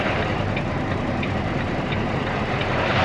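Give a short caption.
Tractor-trailer diesel engine running, heard from inside the cab as the truck moves slowly, its level swelling and easing with the throttle.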